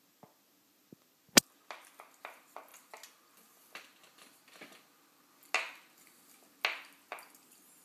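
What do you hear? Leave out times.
Pembroke Welsh Corgi puppy gnawing a bully stick: irregular clicks and small knocks of chewing.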